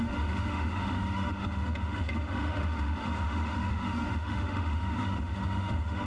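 Yamaha Waveblaster jet ski's two-stroke engine running hard at speed, a steady loud drone mixed with rushing water and wind. It cuts off suddenly near the end.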